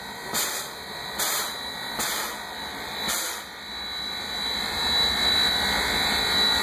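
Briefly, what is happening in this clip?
Small steam locomotive standing with steam up, giving a steady hiss with a thin high tone.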